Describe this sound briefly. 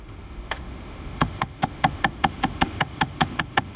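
Cleaver chopping green mango on a wooden chopping board.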